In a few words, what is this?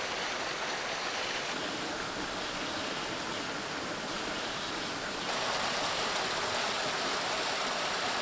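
stream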